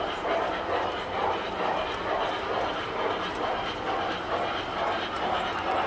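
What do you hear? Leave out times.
Tinplate model electric train running on its track: a steady rolling clatter that pulses in a regular rhythm.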